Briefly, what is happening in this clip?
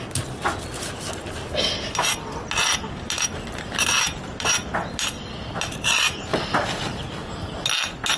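A hand stone rubbing and grinding paste on a flat stone slab (a Nepali silauto and lohoro).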